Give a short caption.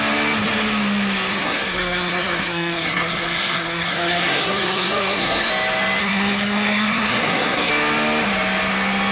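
Porsche 911 GT3 R's flat-six racing engine at race pace, heard from inside the car.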